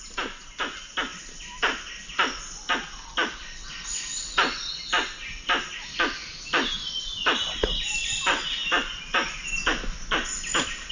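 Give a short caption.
Forest dawn chorus: birds whistling and trilling high, with insects calling.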